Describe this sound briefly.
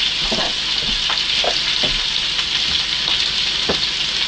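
Oil sizzling and crackling in a frying pan on a gas stove, a steady hiss with scattered small pops, and a few soft knocks of kitchen handling.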